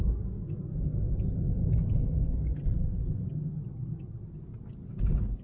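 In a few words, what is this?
car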